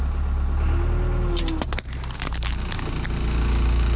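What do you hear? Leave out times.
Car and truck engines running low as the tyres roll slowly over plastic toy figures and glass Christmas baubles, with sharp cracks and crunches as they are crushed. The sound is made up of several short clips that cut abruptly one to the next.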